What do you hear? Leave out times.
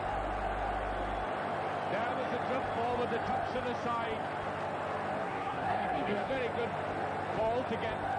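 Large football stadium crowd cheering a goal: a steady, continuous din of many voices from the terraces.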